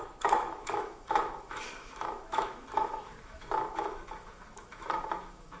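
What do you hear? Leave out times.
A 'Decision Maker' desk toy working out an answer: about a dozen sharp clicks, each with a short ring.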